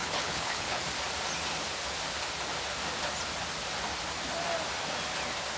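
Steady rain falling, an even hiss with no break, with a few faint bird chirps over it.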